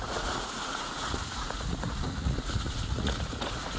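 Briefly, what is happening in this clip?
Orbea Occam full-suspension mountain bike rolling along a dirt trail.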